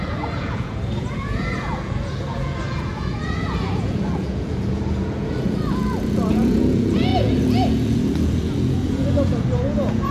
Parque Público San Antonio De Padua, Cl. 3 Sur, Bogotá, Colombia - Day at the park
teenagers and children play soccer while vehicles drive through the area
Región Andina, Colombia, 27 May 2021, 15:33